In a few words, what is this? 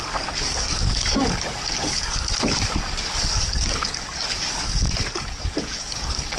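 canoe paddle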